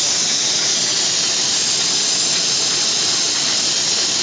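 YFM-107S auto slider painting machine running in its spray cycle with the exhaust fan on: a steady, even hiss of moving air that does not change.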